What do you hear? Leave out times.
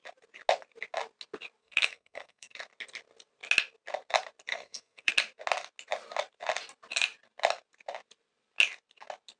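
Slate pencils bitten and chewed right at a clip-on microphone: a quick, irregular run of sharp crunches and crackles with short pauses.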